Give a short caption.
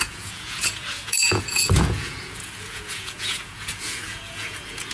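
Scattered metallic clinks and knocks as a car CV-joint drive shaft and hand tools are handled and worked on at a workbench.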